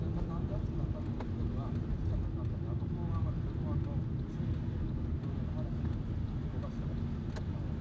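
Steady in-cabin rumble of a car's engine and tyres on a snow-covered road, with a few sharp ticks. A man's voice from a broadcast talk on the car audio is faintly heard under it.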